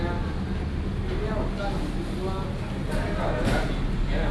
豐原客運東勢站, Dongshi Dist., Taichung City - At the bus station
At the bus station, In the station hall, traffic sound, Binaural recordings, Sony PCM D100+ Soundman OKM II
Dongshi District, Taichung City, Taiwan, 19 September, 07:21